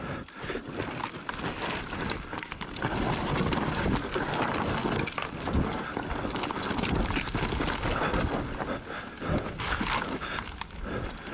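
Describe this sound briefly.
Electric mountain bike descending a rough dirt trail: tyres rolling over dirt and stones, with the bike rattling and knocking over bumps.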